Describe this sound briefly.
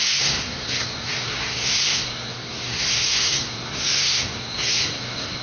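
A bristle broom sweeping a hard floor.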